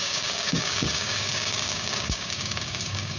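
Chicken pieces sizzling in hot oil with garlic and ginger in a cooking pot, the hiss slowly easing. A few sharp knocks come in the first half of the sizzle and some clatter near the end.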